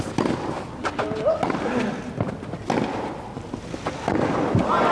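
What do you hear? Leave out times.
Tennis balls struck by rackets and bouncing on a grass court, a series of sharp pops.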